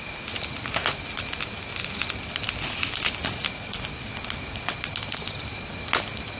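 Wood campfire of thick split logs over charcoal crackling, with irregular sharp pops, the fire freshly caught. A steady high insect trill runs behind it.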